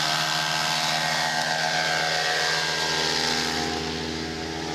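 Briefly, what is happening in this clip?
Paramotor engine and propeller running at flying power, its pitch sliding up and down again and again as the machine passes back and forth near the microphone.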